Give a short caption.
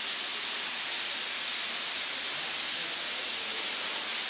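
Steady, even rushing hiss with no breaks, and faint voices here and there beneath it.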